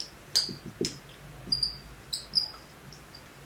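Dry-erase marker writing on a whiteboard: faint, short squeaks of the felt tip, about a dozen at irregular spacing, with soft taps as the tip meets the board.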